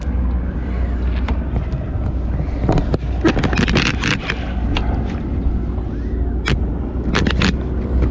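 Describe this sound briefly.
Boat engine idling with a steady low rumble.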